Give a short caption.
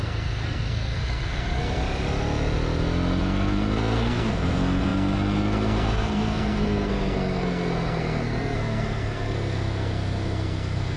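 Honda CB300R's single-cylinder engine under way, its pitch rising and falling several times as the throttle is opened and eased, over a steady low rush of wind on the microphone.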